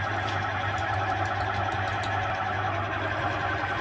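Electric citrus juicer's motor running steadily, with a constant hum, as a lemon half is pressed down onto its spinning reamer.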